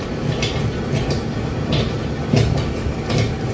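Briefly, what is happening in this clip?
Light, irregular ticks and scrapes of a metal fork's tines pressing a pattern of lines into a sugar-coated biscuit dough round held in the palm, over a steady low hum.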